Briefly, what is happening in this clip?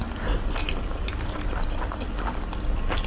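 A person eating instant carbonara noodles close to the microphone: chewing and slurping, with many short, sharp wet mouth clicks and smacks.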